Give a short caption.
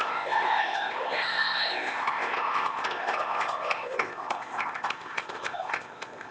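Outdoor football match sound: players' shouts carrying across the pitch, with a couple of dull ball-kick thuds.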